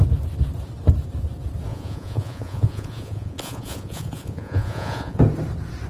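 Cloth wiping and rubbing on kitchen cupboard doors, with dull knocks as the doors are bumped, the loudest about five and a half seconds in. A few quick hissing squirts of a trigger spray bottle of general-purpose cleaner come about three and a half seconds in.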